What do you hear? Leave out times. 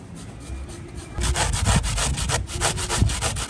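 Onion being grated on a handheld flat metal grater.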